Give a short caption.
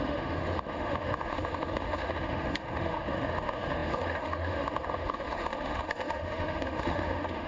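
Mountain bike rolling fast down a gravel road.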